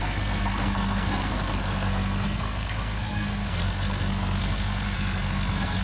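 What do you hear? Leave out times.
Heavy diesel engine of an earthmoving machine running steadily, a loud low drone that holds an even pitch.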